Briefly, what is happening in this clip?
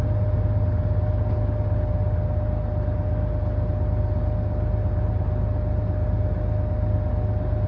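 Interior of a 1975 AM General city bus under way.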